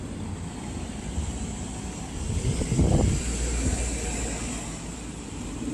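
Road traffic on the adjacent street, with a vehicle passing and swelling loudest around the middle before fading.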